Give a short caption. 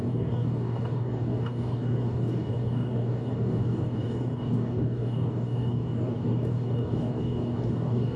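ATR 72-500 turboprop's Pratt & Whitney PW127 engines and propellers at takeoff power, a loud steady drone with a deep propeller hum, heard from inside the cabin.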